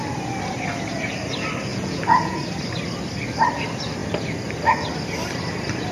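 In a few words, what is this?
birds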